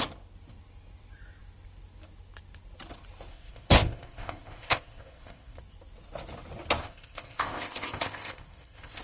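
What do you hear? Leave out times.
Metal hand tools clinking and clanking as they are picked up and set down while rummaging through a toolbox, in irregular sharp clanks with a few heavier thumps.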